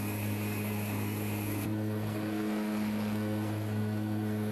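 Propeller aircraft's engines droning steadily, heard from inside the cabin: a loud, even hum with a constant rush of air noise. The hiss shifts abruptly about two seconds in.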